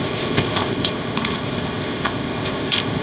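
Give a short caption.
Light, scattered clicks and taps on a plastic ice cube tray, about ten of them at irregular moments, as pomegranate seeds are dropped into its cells.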